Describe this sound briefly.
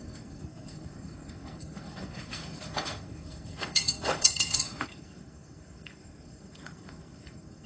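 Dishware clinking and scraping in three short ringing bursts.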